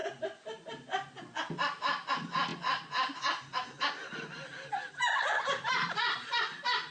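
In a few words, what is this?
laughter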